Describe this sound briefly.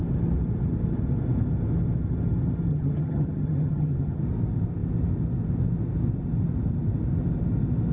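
Steady in-cabin noise of an Airbus A330-300 climbing after takeoff, its General Electric CF6 engines heard from a window seat behind the wing.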